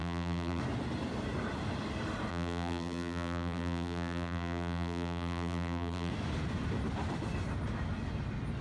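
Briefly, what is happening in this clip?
Florida East Coast Railway double-stack container freight cars rolling past at close range: the steady noise of steel wheels running on the rails, with no pause between cars.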